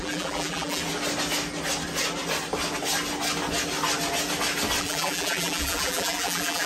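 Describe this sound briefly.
Continuous scraping and rubbing of kitchenware, a quick run of fine strokes that slowly grows louder.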